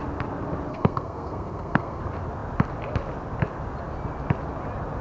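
Tennis balls being struck by racquets and bouncing on a hard court: a series of short sharp pops at irregular intervals over a steady outdoor background hiss.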